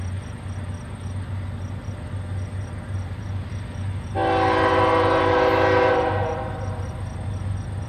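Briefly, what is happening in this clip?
Canadian Pacific GE ES44AC diesel locomotives running at heavy throttle to start a long freight train moving, their engine rumble slowly growing louder as they approach.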